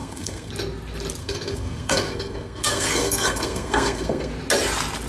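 Metal spatula stirring and scraping thick masala with chunks of raw jackfruit and potato around a metal kadai, with several sharp scrapes against the pan over a faint sizzle.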